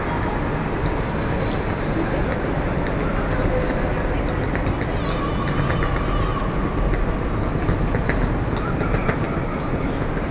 München-Flughafen, Germany - In the Square
In the Square
Oberding, Germany, 6 May 2014, 20:11